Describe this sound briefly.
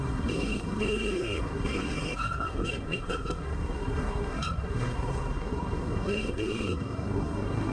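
Royal Enfield Standard 350's single-cylinder engine accelerating again and again while riding, pulling cleanly with no misfire, which the rider puts down to a new fuel tank and fuel pump. Over the riding noise, vehicle horns honk in several long, steady blasts.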